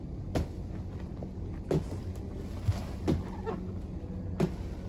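Long-pole harvesting sickle (egrek) hacking into oil palm frond bases: about five sharp cutting strikes, roughly one every second or so, as the fronds below the fruit bunches are cut away.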